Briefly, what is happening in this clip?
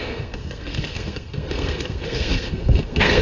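Footsteps crunching and rustling through dry fallen leaves, coming in uneven patches with scattered clicks.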